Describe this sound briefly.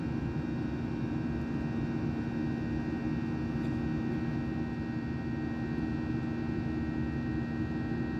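Boeing 737-800's CFM56-7B turbofan engine running steadily during the climb after takeoff, heard inside the cabin: an even rushing noise with several steady humming tones over it.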